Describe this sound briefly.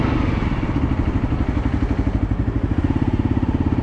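Motorcycle engine running steadily while riding.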